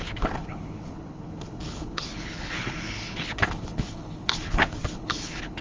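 Paper rustling and light handling noises as the pages of a book are leafed through, with scattered small clicks and taps and one longer soft rustle near the middle.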